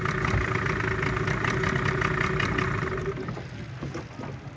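A boat engine running steadily, then dropping away about three seconds in, leaving a few faint knocks.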